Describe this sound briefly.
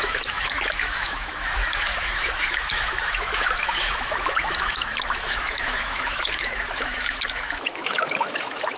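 Shallow river water lapping and trickling.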